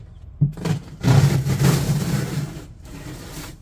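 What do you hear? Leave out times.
A large cardboard e-bike shipping box being handled and worked open by hand: scattered scrapes, rustles and knocks on the cardboard.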